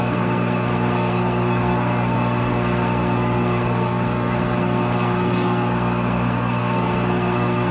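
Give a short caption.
Steady electric motor hum, even in level throughout.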